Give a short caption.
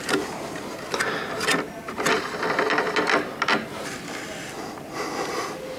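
Plastic propellers being twisted off a Yuneec Typhoon Q-500 quadcopter's motor hubs and handled: scattered light clicks, taps and plastic rubbing on plastic.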